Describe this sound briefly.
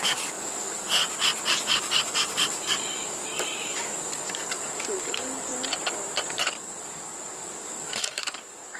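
Insects calling: a steady high-pitched drone.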